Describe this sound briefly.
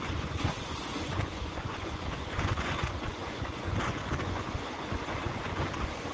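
Passenger train running along the line, heard from on board: a steady rumble of wheels on rail with a rushing noise of air.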